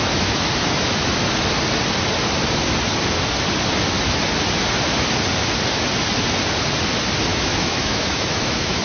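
Steady, even rushing hiss of outdoor ambience with no distinct calls or knocks.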